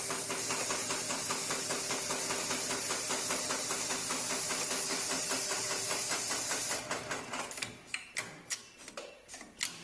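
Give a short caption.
HighTex 733PLC extra-heavy-duty programmable sewing machine stitching through five plies of 4 mm nylon webbing.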